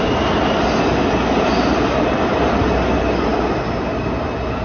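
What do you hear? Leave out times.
New York City subway train running through an underground station: a steady loud rumble of wheels on track with a faint high wheel squeal, slowly getting quieter.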